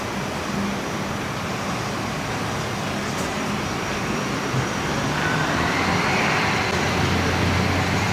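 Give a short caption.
Street traffic.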